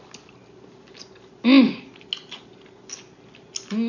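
A person chewing salad with soft wet mouth clicks, broken by a short loud exclamation of enjoyment, rising then falling in pitch, about two seconds in, and a second one near the end.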